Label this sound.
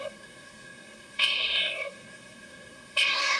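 cat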